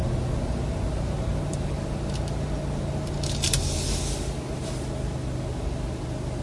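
Steady low rumble of a car heard from inside its cabin as it idles and creeps forward in stop-and-go traffic. A few light clicks come about one and a half seconds in, then a short rattling hiss about three to four seconds in.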